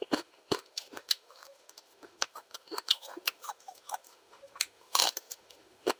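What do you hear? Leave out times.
Close-miked eating: a man biting and chewing curried prawns with rice, a quick run of sharp crunches and wet mouth clicks.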